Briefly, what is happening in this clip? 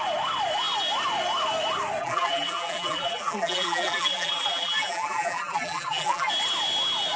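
Vehicle siren in fast yelp mode.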